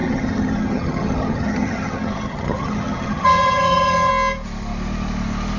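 Triumph Tiger 800's three-cylinder engine running as it is ridden, its pitch rising and falling with the throttle. About three and a half seconds in, a horn sounds one steady blast of about a second.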